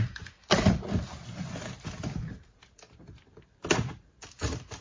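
A few sharp knocks and thuds with some rustling between them, from cardboard boxes and plastic wrap being handled on a pallet. The loudest knock comes about a second in, and two more come near the end.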